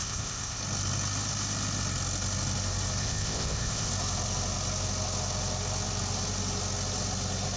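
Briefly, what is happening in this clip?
Mahindra Novo 655 DI 4WD tractor's four-cylinder diesel engine running steadily at about 1500 rpm in first gear, driving a rotavator through wet paddy mud. The sound fades a little as the tractor pulls away.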